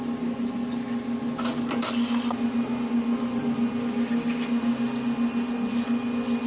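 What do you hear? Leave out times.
Steady low mechanical hum from cafe equipment.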